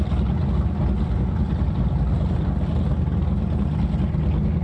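Powerboat engines running at low speed as the boats cruise slowly past: a loud, steady, choppy low rumble.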